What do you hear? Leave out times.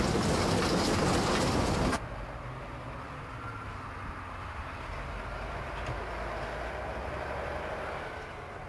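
Narrow-gauge steam train heard from on board the moving locomotive: a loud, dense clatter of wheels and running gear over the track.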